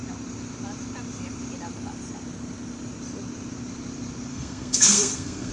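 Garbage truck's engine running steadily as a low hum, then about five seconds in a short, loud hiss of its air brakes.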